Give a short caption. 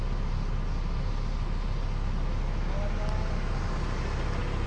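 Diesel engine of a Mack truck idling, heard from inside the cab as a steady hum.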